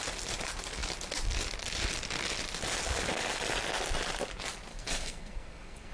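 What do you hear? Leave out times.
Clear plastic bag of packaged clothing crinkling and rustling on and off as it is handled, with a few sharp clicks.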